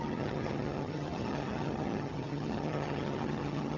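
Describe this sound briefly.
Diesel railcar running along the track, heard from the driver's cab.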